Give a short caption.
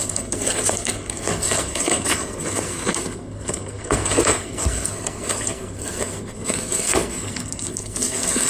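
A cardboard packaging box being handled and opened by hand: scattered taps, knocks, scrapes and rustles of cardboard.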